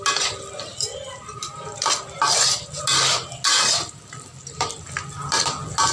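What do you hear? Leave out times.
Perforated metal spatula stirring diced chicken through teriyaki sauce in a metal wok, with irregular scrapes and knocks against the pan.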